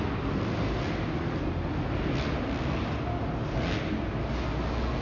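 Engines of several motocross dirt bikes racing around an indoor dirt track, a loud, steady noise inside a large arena hall.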